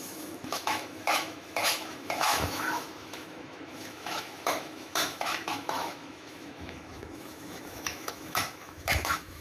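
A bare hand churning stiff, crumbly chilled milk cream in a stainless steel bowl. Irregular knocks, taps and scrapes against the metal, a few at a time, with pauses between. The cream is at the dry stage just before the butter separates from its liquid.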